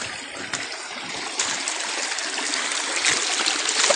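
A small stream running and trickling over rocks, a steady rush of water that grows a little louder near the end.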